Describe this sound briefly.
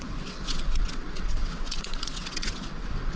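Irregular light crackling and crunching clicks.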